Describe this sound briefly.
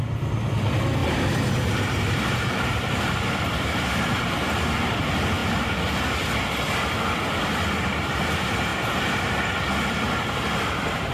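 Express passenger train hauled by a GE U20 diesel locomotive passing close by at speed.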